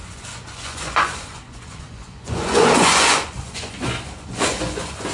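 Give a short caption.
Cardboard box and packaging being handled during unboxing: scattered rustling and short knocks.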